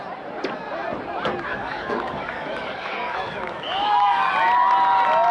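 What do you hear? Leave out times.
A crowd shouting and cheering, with many high voices calling out over one another.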